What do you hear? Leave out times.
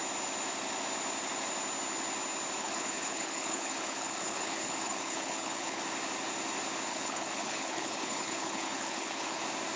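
Niigata 13.3-litre turbocharged railcar diesel engine running steadily under test, with the turbocharger's high-pitched whine held above the engine note.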